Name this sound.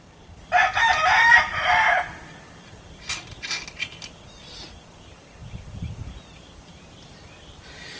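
rooster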